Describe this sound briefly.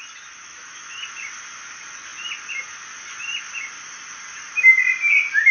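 Recorded birdsong over a steady rush of stream water, played from a laptop's speakers.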